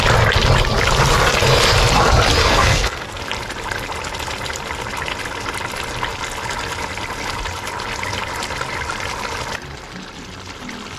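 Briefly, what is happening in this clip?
Wet stirring of shredded cabbage and pork in a large aluminium pot with a wooden spoon, a loud sloshing, sizzling mass.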